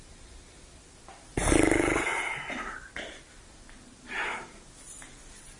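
A person's short, loud, rasping breath sound, like a snort, about one and a half seconds in, followed by a few fainter short sounds.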